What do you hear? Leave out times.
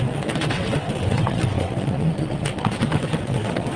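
Dry, dusty sand-cement chunks crumbled and sifted by hand.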